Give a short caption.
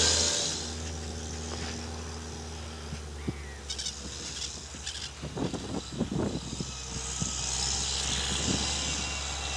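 Large diesel engine of a Challenger TerraGator TG 8333 self-propelled slurry injector running steadily under load as it works the field.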